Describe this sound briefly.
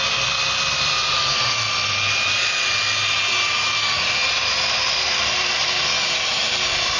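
Electric drill driving a headlight-restoration sanding disc against a plastic headlight lens: a steady motor whine with the scuff of the disc on the plastic.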